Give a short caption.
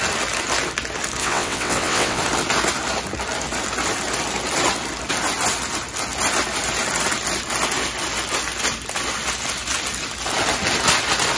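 Paper rustling and crinkling as it is folded and pressed around a smoked brisket by hand.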